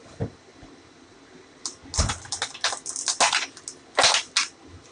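Thin plastic bag crinkling and crackling in a quick run of sharp bursts as it is handled, loudest about four seconds in.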